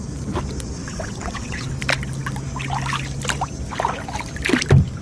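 Kayak paddle dipping into calm water: quiet splashes and dripping with scattered small knocks, and one sharp, loud knock about four and a half seconds in.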